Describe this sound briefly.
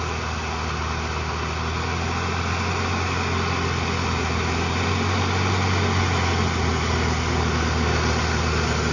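Valtra T151's 6.6-litre six-cylinder diesel tractor engine running steadily.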